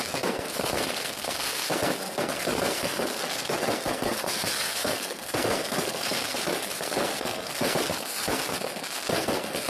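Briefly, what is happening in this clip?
Dense, unbroken barrage of exploding fireworks: many bangs and crackles overlapping, with no gaps.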